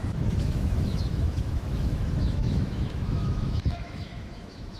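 Small birds chirping outdoors: short high chirps repeating every half second or so, over a steady low rumble, with one sharp click near the end.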